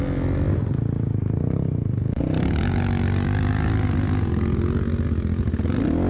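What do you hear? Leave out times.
Dirt bike engine revving up and easing off again and again under load on a steep, loose dirt hill climb, its pitch rising and falling in repeated swings.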